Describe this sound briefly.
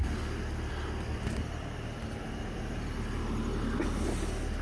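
Steady low background hum with a faint even hiss, broken by a few faint knocks.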